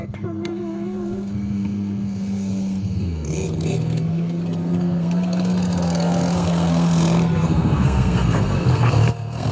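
Arctic Cat Wildcat side-by-side (UTV) engine running steadily as the machine drives up. Its note drops slightly about three seconds in, and it grows louder as it comes close.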